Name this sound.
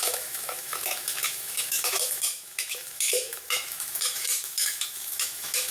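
frying meat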